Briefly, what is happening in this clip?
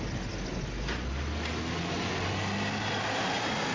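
JCB 414S wheel loader's diesel engine, revving up and easing off again and again as the loader drives up and back down the silage clamp, rolling the grass to compact it.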